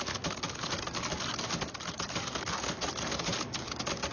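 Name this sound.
noise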